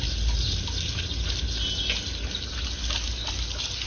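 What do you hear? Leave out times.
Water running from an outdoor wall tap and splashing onto the floor below, with a yellow Labrador drinking from the stream, over a steady low rumble.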